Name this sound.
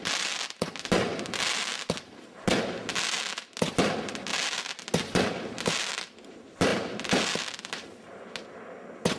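fireworks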